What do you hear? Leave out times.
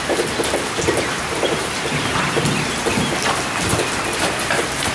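Steady rain on a metal roof overhead: a dense, even hiss of many small scattered drop clicks.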